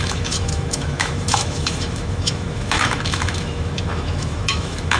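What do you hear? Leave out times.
Quaker parrot bathing in its cage's water bowl: irregular short splashes and wing flutters in the water, about a dozen.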